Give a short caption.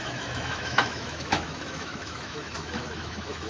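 A vehicle engine idling with a steady low hum, under scattered indistinct voices and a few sharp clicks.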